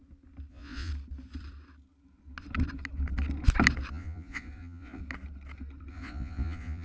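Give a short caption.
Mountain bike riding over a rough dirt forest trail: a low rumble of wind on the microphone and tyres, with knocks and rattles from the bike over bumps.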